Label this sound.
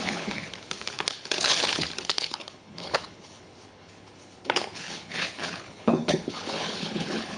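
gravel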